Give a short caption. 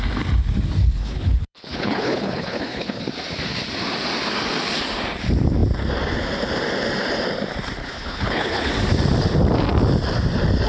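Wind buffeting an action camera's microphone, mixed with the hiss and scrape of a ride over packed snow as the wearer slides downhill.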